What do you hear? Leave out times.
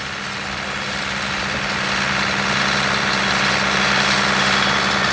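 A vehicle engine running with a steady low hum.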